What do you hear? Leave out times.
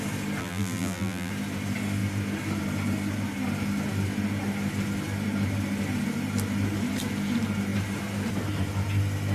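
Electric motor of a motorised bird-on-a-wire cat toy humming steadily as it whirls the toy bird round.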